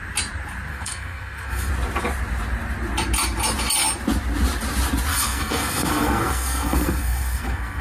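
Handling noises: a few light clicks of metal hinge hardware, then cardboard packaging and an Ikea cabinet door being shifted and lifted, with a cluster of knocks and scrapes about three and a half seconds in and scattered knocks after.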